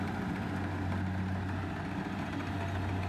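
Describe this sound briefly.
Kubota combine harvester's diesel engine running steadily under load, its low hum swelling and fading in a slow throb.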